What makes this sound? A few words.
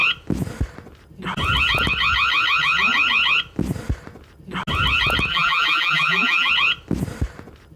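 doorbell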